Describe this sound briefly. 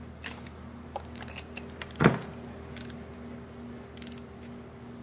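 Click-type torque wrench tightening a spark plug: a few faint ticks.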